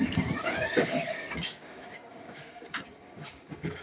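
Inside a passenger train carriage: background voices with scattered clicks and rattles, and a short rising whine in the first second or so.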